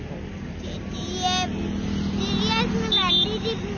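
Brief snatches of people's voices talking over the steady low rumble of road traffic.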